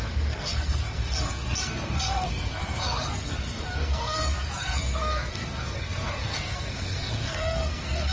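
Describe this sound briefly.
Geese honking over and over, over a steady low rumble.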